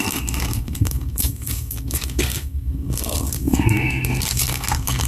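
Thin clear plastic zip-lock bag crinkling and rustling as it is handled and pulled open by hand, with irregular small crackles.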